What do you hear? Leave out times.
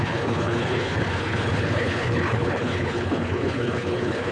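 Canadian Pacific GE AC4400CW diesel locomotives working under power as a departing freight train crosses a steel girder bridge.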